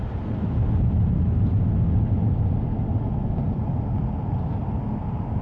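Steady low rumble of a vehicle running, growing a little louder for a couple of seconds about half a second in.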